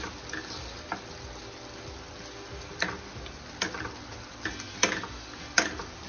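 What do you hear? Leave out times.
Wooden spoon stirring shrimp in a stainless steel frying pan of melted butter.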